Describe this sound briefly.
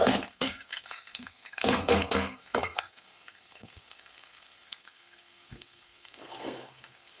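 Steel ladle scraping and knocking against an aluminium pot while amaranth leaves are stir-fried. The stirring comes in irregular bursts of strokes, with pauses, over a steady sizzle of frying.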